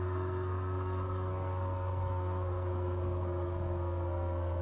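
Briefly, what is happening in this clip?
MG TF's four-cylinder engine heard at the exhaust tailpipe while driving. The revs climb, hold and drop back a few times as the gears change, over a steady deep rumble.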